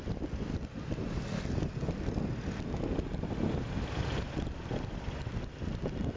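Wind buffeting the microphone over the steady rumble of a cruiser motorcycle's V-twin engine while riding, with a brief dip in level near the end.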